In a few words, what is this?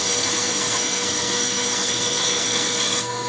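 band saw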